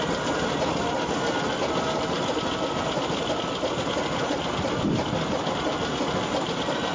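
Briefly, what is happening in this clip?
Steam traction engine on belt work, driving a circular saw bench through a long flat belt, with the saw turning freely between cuts. A steady, rapid mechanical clatter.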